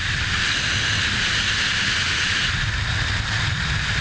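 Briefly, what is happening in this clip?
Freefall wind rushing hard over a skydiver's helmet-camera microphone, a steady loud roar of noise.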